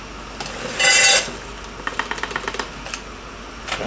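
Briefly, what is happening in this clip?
Dry freeze-dried beef stroganoff poured from its pouch into a stainless steel pot.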